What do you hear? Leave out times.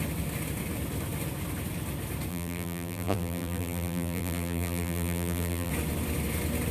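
Consul 16 kg top-load washing machine running with a steady motor hum.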